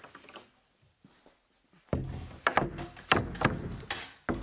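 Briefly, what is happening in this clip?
A sheet of OSB board being handled and laid onto the metal cradle of an Edma drywall and panel lift.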